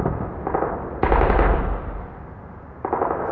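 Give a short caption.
Automatic gunfire in a firefight: steady shooting throughout.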